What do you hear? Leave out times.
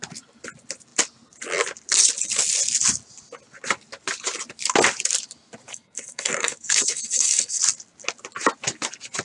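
Foil-wrapped trading card packs crinkling and rustling in irregular bursts as they are handled and stacked, with a few sharper taps as packs are set down on the pile.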